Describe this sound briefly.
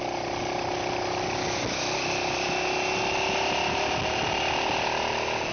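Twin-cylinder motorcycle engine heard from the riding bike itself, its pitch rising and falling again and again as the throttle opens and closes through the bends, with wind rushing over the microphone. The recording is distorted because the camera's input level was set a little too high.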